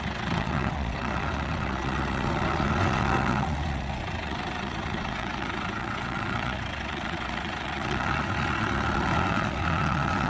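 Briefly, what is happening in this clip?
Tümosan 8085 tractor's diesel engine running as it pulls a trailer through mud, its engine speed shifting a few times.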